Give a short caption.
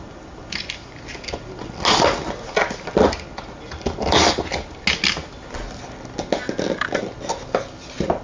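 Panini Noir box packaging being handled and opened by hand: scattered taps and knocks of cardboard and rigid box pieces, with light rustling, as the lid comes off and the inner box is worked out.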